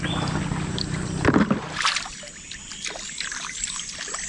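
Sounds in a small boat on a river: a low steady hum for the first two seconds, a knock about one and a half seconds in, then light splashing and trickling water.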